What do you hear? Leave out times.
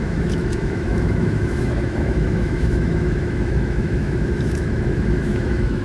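Car interior noise while driving slowly: a steady low rumble of engine and tyres, with a steady higher hum over it.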